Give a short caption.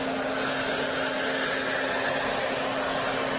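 Wavytalk ionic hair dryer running continuously on very high heat, blowing through wet hair: an even rush of air over a steady motor hum.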